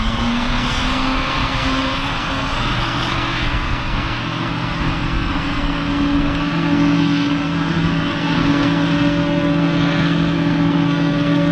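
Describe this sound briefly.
Claas Jaguar 940 self-propelled forage harvester running under load while chopping grass: a loud engine drone that wavers in pitch as the load changes, over a steady rush of crop going through the machine.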